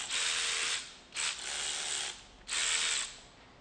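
18V brushless cordless ratchets, a RIDGID R866011 and a Ryobi PBLRC25, running nuts off small bolts in three trigger bursts of about a second each: a motor-and-gear whir with a high steady whine.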